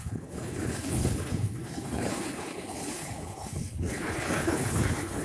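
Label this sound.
snowboard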